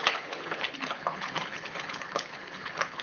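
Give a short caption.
Thin maize-meal porridge for sadza bubbling at a rolling boil in an open saucepan: a dense, irregular run of small pops and plops over a steady hiss.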